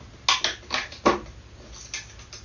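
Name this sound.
oil dipstick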